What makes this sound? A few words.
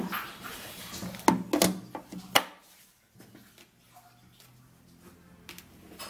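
blender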